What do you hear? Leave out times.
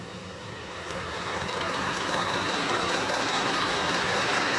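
Heavy truck engine running steadily.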